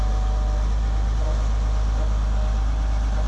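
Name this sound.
motor grader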